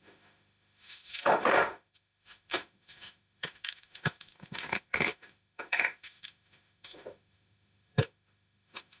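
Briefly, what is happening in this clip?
Breakfast cereal handled and eaten close to a microphone: scattered small clicks and crinkles.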